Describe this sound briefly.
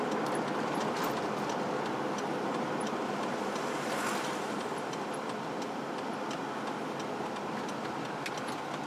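Steady road and engine noise inside a moving car's cabin, with a few sharp clicks or rattles now and then.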